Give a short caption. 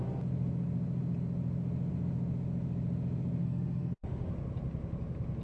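Semi-truck's diesel engine and road noise heard from inside the cab while driving: a steady low drone.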